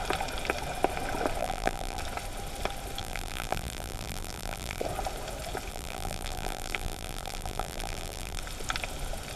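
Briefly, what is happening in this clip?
Underwater reef ambience picked up by an action camera inside its waterproof housing: a steady, muffled watery rush with many short, sharp clicks scattered throughout.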